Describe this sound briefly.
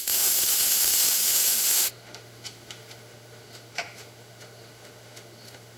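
A handheld power tool running in two long bursts, after several knocks and clatters of metal tools.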